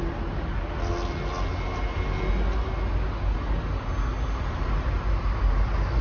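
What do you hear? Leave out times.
Road traffic noise from a congested city highway: a continuous low rumble of many car engines and tyres, steady throughout.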